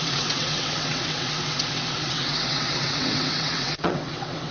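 Chopped onions sizzling in hot oil in a pan, a steady hiss that drops suddenly about four seconds in and then carries on more quietly.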